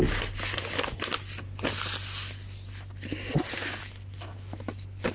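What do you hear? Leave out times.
A sheet of paper being handled and folded on a table: hands sliding over it and pressing creases, with intermittent soft rustling and small clicks.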